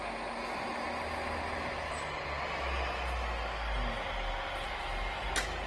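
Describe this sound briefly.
Engine sound of a scale RC construction model running unevenly over a steady background hiss, its low rumble rising and falling.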